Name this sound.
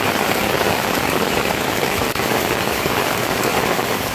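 rain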